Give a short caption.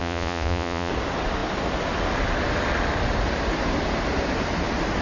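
Steady wash of sea waves breaking on the beach, with a low rumble of wind on the microphone.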